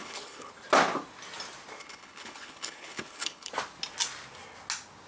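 Small metal clicks and clinks of Cleco temporary fasteners and Cleco pliers being handled: one sharp click about a second in, then several lighter clicks toward the end.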